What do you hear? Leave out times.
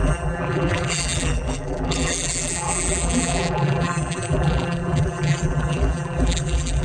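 Intermodal freight cars carrying trailers and containers rolling past: a steady rumble of steel wheels on rail with rapid clicking, and a few brief high-pitched wheel squeals now and then.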